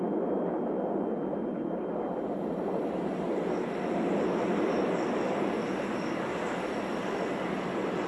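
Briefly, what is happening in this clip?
Fairchild Republic A-10 Thunderbolt II's twin TF34 turbofan engines running as the jet flies toward the listener: a steady jet rush.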